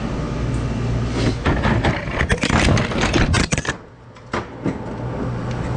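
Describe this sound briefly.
A run of sharp knocks and clattering handling noise over a steady low hum.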